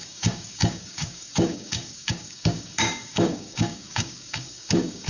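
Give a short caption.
Metal pestle pounding softened chillies, shallots and tomato coarsely in a metal mortar for sambal.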